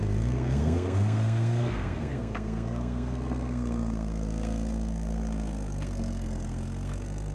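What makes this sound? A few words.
car engine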